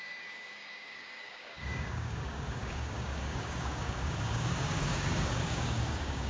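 A faint steady hiss with a thin high whine. About one and a half seconds in it gives way suddenly to a much louder low rumble with hiss, which grows slowly: outdoor noise from footage of a large blaze.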